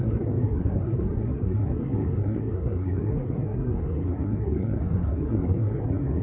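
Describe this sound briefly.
Steady low rumble inside an airliner cabin in flight: engine and airflow noise carried through the fuselage, unchanging throughout.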